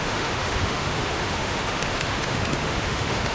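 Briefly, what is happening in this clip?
Steady rushing of storm floodwater pouring across and over the edge of a road, mixed with rain.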